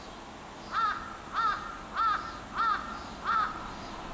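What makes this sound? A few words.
crow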